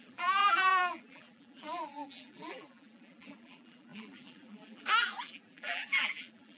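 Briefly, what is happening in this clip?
Baby babbling in a string of short, high-pitched vocal sounds. The longest and loudest.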